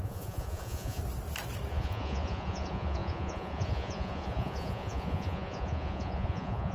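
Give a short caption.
Rustling in dry grass as a small dachshund pushes through it on a scent trail, over a steady low rumble of wind on the microphone.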